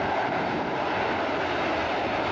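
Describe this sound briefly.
Boeing 737-800's CFM56-7B jet engines passing close on landing.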